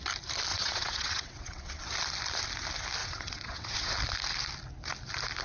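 Footsteps in sneakers crunching through dry fallen oak leaves, twigs and acorns: each step crumples the brittle leaves, with sharp little cracks and snaps among the crunching.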